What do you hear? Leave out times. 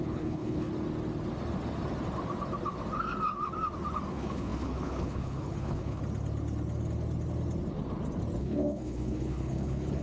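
1966 MGB's four-cylinder engine running under way, its note climbing as it accelerates.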